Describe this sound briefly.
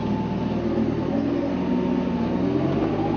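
Manitou telehandler's diesel engine heard from inside the cab, its revs rising and falling several times as the loader grabs and lifts a round straw bale.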